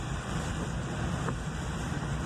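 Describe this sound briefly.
Steady road noise from inside a car driving on rain-soaked streets: wet tyres on pavement over a low engine hum.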